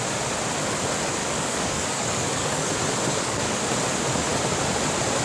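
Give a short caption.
Muddy floodwater rushing and churning in a swollen stream, a steady loud noise of white water.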